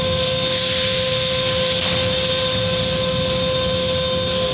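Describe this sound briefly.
Automatic car wash at work: the hanging cloth strips of an overhead mitter curtain swish and slap over a car's roof through spraying water, over a steady machine whine.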